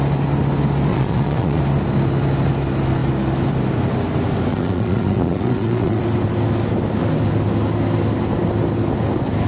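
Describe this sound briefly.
Wind rushing over the microphone of a camera on a Bajaj Pulsar 220 motorcycle riding at about 45–55 km/h, with the single-cylinder engine's steady drone underneath.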